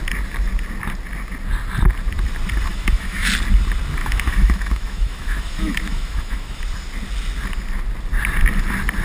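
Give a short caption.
Snowboard riding through deep powder: a steady rush of wind and spraying snow on the pole-mounted GoPro's microphone, broken by occasional sharp knocks.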